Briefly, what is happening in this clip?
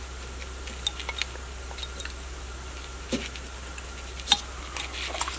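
Small carving knife cutting a basswood carving by hand: faint scattered clicks and scrapes as stop cuts are made and slivers shaved out, with a few sharper ticks.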